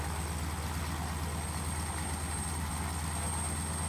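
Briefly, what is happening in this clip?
Pratt & Whitney R-985 nine-cylinder radial engine on a biplane running steadily on the ground with the propeller turning, on a test run after a cylinder replacement.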